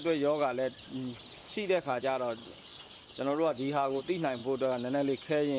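A man talking in bursts with short pauses, over steady cheeping from a pen of young chicks.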